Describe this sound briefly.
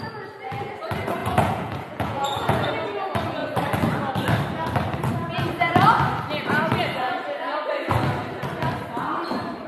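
Volleyball practice in a sports hall: repeated volleyball hits and bounces off hands and the floor, under a continuous hubbub of players' voices, all echoing in the hall.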